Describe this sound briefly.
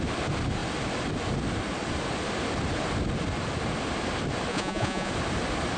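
Water pouring over a lowhead dam and churning in the recirculating hydraulic at its foot: a loud, steady rush with no letup.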